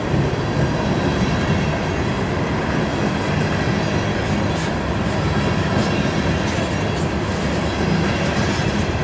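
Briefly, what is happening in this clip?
Loaded aluminum open-hopper coal cars rolling past, a steady rumble of wheels on rail with clickety-clack over the joints.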